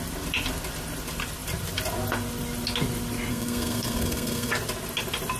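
Scattered light clicks and taps of a plastic spoon against a ceramic bowl and plate as minced steak filling is scooped out and spread on an egg roll wrapper, over a faint steady hiss.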